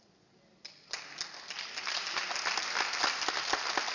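A congregation applauding. It starts about a second in and builds quickly into loud, steady clapping from many hands.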